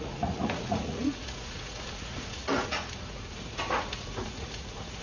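Chopped green chilies frying in oil with shallot and garlic in a frying pan, a faint sizzle. About two and a half seconds in there is a sharp knock, the loudest sound, and a lighter one about a second later.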